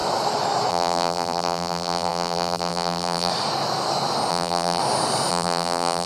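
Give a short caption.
Electric ducted-fan jet of a 1/9-scale Freewing JAS-39 Gripen model (9-blade 80 mm fan on an inrunner motor) flying.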